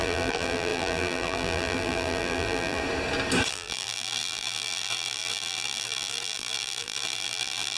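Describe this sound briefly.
Wire-feed welder arc crackling steadily as a bead is run on the thin transmission housing of a snowblower.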